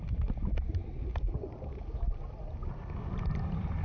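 Muffled underwater sound recorded by a camera held below the surface in shallow seawater: a low rumble with many scattered clicks and knocks as the water moves around the submerged camera.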